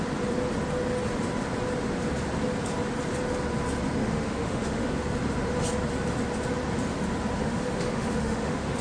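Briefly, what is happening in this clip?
Steady interior noise of a Moskva-2024 metro car, a low rumble with a constant mid-pitched hum that holds the same pitch throughout.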